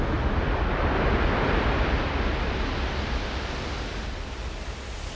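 Splash and spray of water after a van hits a river: a rushing hiss that slowly fades.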